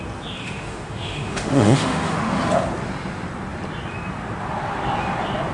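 A bird chirping over and over, short falling chirps repeating less than a second apart, with a brief rustle about one and a half seconds in.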